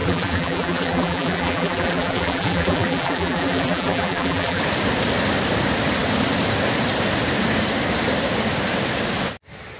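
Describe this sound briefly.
Torrential rain mixed with hail pouring down, a dense steady hiss.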